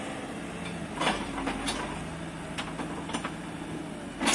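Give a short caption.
Diesel engine of a 2012 JCB 4CX backhoe loader running, its speed rising and falling as the machine is manoeuvred.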